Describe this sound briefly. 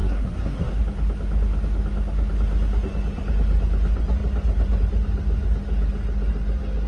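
Miele W1 front-loading washing machine running, with a steady motor hum over a heavy low rumble.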